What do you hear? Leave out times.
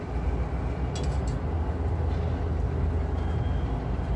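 Dough cakes frying in hot oil over a low flame: a steady sizzle with scattered small pops and crackles, over a steady low rumble.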